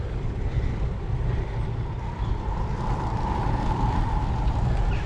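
Wind rushing over a bike-mounted camera's microphone and tyre rumble on tarmac while riding a road bike, with a faint whir that swells and fades about halfway through.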